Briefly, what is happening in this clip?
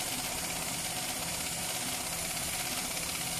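HighTex MLK500-2516ECO automatic pattern sewing machine stitching a dense bar-tack pattern through thick safety-harness webbing, running steadily.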